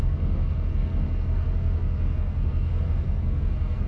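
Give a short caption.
Tadano crane's diesel engine running steadily, heard from inside the operator's cab.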